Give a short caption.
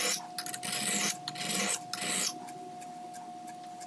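Steel ulu blade, cut from an old saw blade, being drawn across a diamond sharpening stone: about a dozen short, irregular scraping strokes during final edge sharpening.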